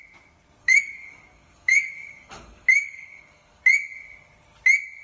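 Mahindra Scorpio S11's anti-theft alarm beeping, set off from the remote key fob: one loud, high-pitched beep about every second, six in all. A dull knock about two seconds in.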